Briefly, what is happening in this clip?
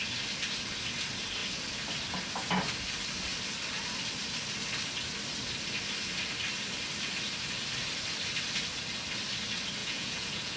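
Steady sizzle of food frying on the stovetop, broken by a few brief knocks.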